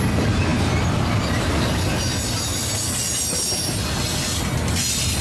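Double-stack intermodal freight train's well cars rolling past, a steady rumble and clatter of steel wheels on the rail.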